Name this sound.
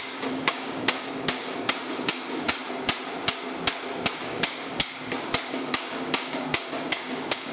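hammer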